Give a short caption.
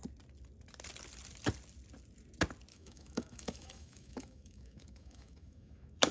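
Steel crampon front points and ice-tool picks striking thin slab ice.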